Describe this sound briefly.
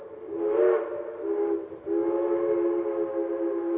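Southern Railway #154's steam locomotive passing close.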